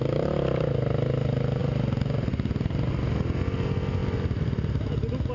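Dirt bike engine running at low revs close to the helmet camera, its pitch rising and falling a little a couple of times.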